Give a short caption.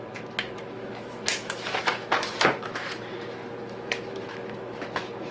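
Plastic blister pack of AAA batteries being handled and opened with a utility knife: irregular crinkles, clicks and crackles. A steady low hum runs underneath.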